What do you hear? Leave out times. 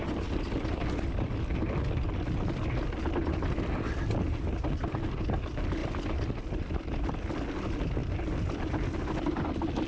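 Wind buffeting hard on the microphone over a steady low drone, as from a moving vehicle, holding at much the same pitch throughout.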